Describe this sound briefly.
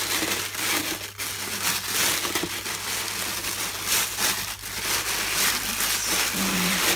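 Packaging crinkling and rustling as it is handled and pulled open by hand, with a dense run of small crackles.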